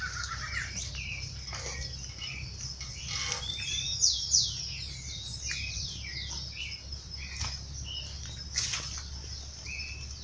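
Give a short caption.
Several birds chirping and singing.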